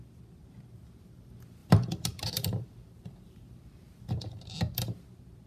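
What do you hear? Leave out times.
Rubber bands being stretched and slipped onto the clear plastic pegs of a Rainbow Loom, fingers knocking against the pegs.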